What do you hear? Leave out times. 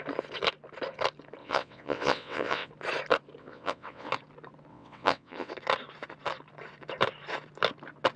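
Close-miked crunchy chewing of crisp rau tiến vua (celtuce stem) salad.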